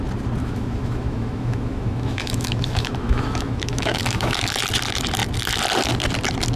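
Plastic wrapper of a Topps baseball card jumbo pack crinkling and being torn open. It starts about two seconds in and gets louder and busier toward the end.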